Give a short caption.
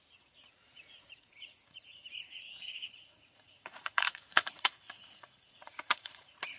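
Insects chirping in short repeated bursts over a steady high insect whine.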